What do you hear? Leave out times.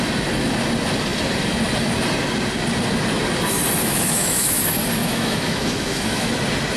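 A train passing close by: a steady, loud rumble of railcars running over the track.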